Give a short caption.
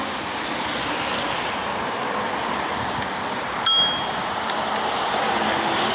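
Traffic at a rain-wet street intersection: cars passing with tyre hiss on the wet road.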